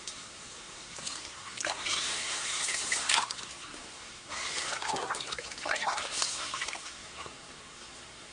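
Water splashing and sloshing in a shallow inflatable pool as a small Yorkshire terrier paddles and scrambles onto a vinyl pool float, in two spells starting about a second in and about four and a half seconds in.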